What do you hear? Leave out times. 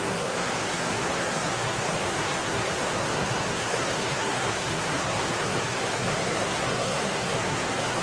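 Roaring River white water cascading over boulders: a steady, unbroken rush of falling and splashing water.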